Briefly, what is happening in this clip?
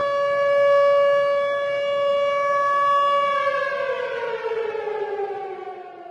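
Tornado siren holding a steady wail.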